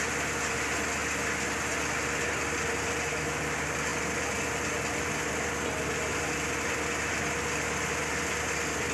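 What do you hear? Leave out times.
Crane's diesel engine running steadily at one constant speed, with an even, unchanging hum.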